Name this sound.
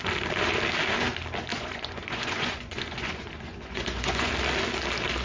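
plastic bag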